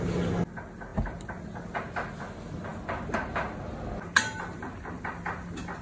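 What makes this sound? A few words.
frying pan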